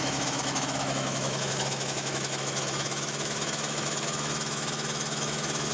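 ASAP Beaver SS ultralight aircraft engine running steadily and smoothly, freshly started from cold; its tone shifts slightly about a second in.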